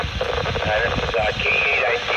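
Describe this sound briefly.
Another amateur radio operator's voice heard through a TYT TH-8600 transceiver's speaker, coming in over a repeater as thin, band-limited FM radio audio.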